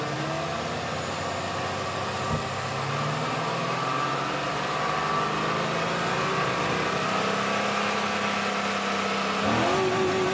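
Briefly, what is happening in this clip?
GM 5.3-litre V8 being revved repeatedly, its pitch rising and falling.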